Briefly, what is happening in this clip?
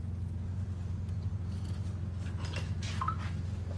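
Light metallic clicks and scrapes of hands and a tool working the timing belt and pulleys on an Evo 9 engine.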